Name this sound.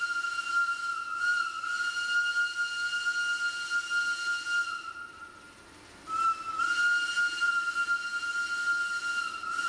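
diesel locomotive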